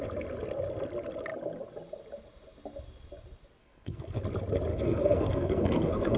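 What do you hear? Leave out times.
A scuba diver breathing through a regulator underwater.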